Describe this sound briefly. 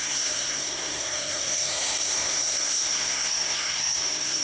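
A 600-class radio-controlled model helicopter flies overhead, its rotor and drivetrain giving a steady high whine.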